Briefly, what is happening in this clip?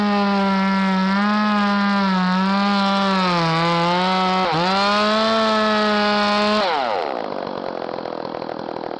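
Chainsaw cutting into a big poplar trunk at full throttle, its pitch sagging and recovering under load.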